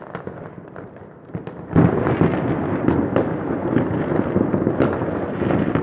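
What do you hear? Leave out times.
Many fireworks going off at once across a city.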